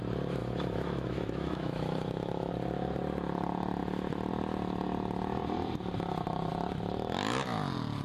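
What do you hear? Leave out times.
Suzuki Bandit motorcycle's inline-four engine running at low trail speed, its pitch rising and falling with the throttle, with some clatter from riding over rough dirt.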